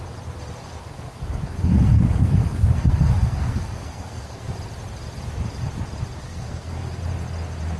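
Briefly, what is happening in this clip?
Crickets chirping in a steady, high, pulsing trill, with low gusts of wind buffeting the microphone a few times.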